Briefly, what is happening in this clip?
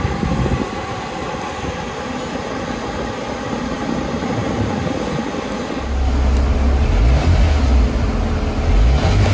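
The 2021 Mercedes-AMG A35's turbocharged four-cylinder engine is revved in park, heard from inside the cabin.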